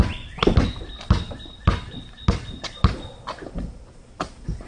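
Basketball dribbled on an asphalt driveway: six sharp, even bounces, a little under two a second, then the bouncing stops.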